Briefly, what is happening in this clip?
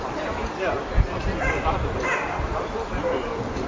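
Dogs barking now and then over people's voices talking in the background.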